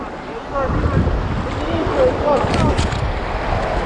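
Shallow surf washing over the sand, with wind buffeting the microphone. Faint, broken voices call out in the background, and there is a single short click about three seconds in.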